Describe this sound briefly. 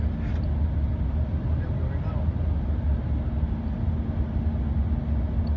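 Cabin noise inside an Embraer ERJ 145 regional jet on descent: a steady low rumble from its rear-mounted turbofan engines and the airflow, with a constant hum over it.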